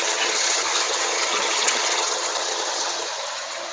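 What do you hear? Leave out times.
Spiced tomato and yogurt masala sizzling as it fries in oil in a pan, stirred with a wooden spoon.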